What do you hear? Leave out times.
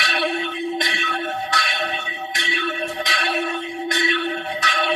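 Early-18th-century Nuspicher-cast church bell swinging and ringing.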